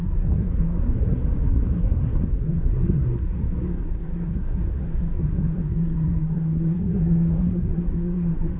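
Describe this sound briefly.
Vehicle engine running steadily while driving slowly along a city street, with a low road rumble underneath; the engine's pitch drifts gently up and down with speed.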